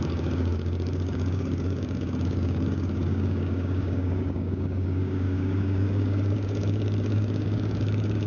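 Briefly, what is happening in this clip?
Honda CB1100SF X-Eleven's inline-four engine running steadily under way, heard from the bike together with wind rush.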